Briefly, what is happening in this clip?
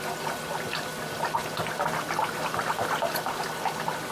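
Wire whisk stirring chicken gravy in a saucepan: quick wet clicks and slaps of the whisk through the liquid and against the pan.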